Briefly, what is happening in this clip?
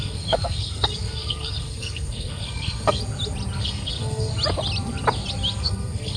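Brood of chicks peeping constantly in short high chirps while the mother hen clucks now and then as they peck at food.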